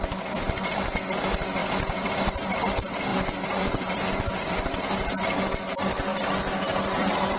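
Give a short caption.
Ball lollipop double-twist wrapping machine running, its mechanism cycling in a fast, even rhythm over a steady hum.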